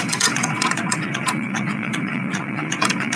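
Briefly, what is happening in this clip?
Singer 66 lock-stitch sewing machine running slowly, stitching through thick fabric. It gives a steady run of light mechanical clicks and ticks over a low steady hum, with a few louder clicks along the way.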